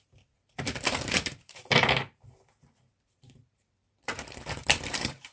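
A deck of tarot cards being shuffled or riffled by hand: two bursts of quick papery clicking and flicking, about a second and a half each, with a pause between.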